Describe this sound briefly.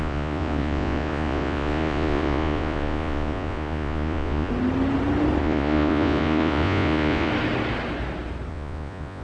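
Distant road traffic: a steady low rumble.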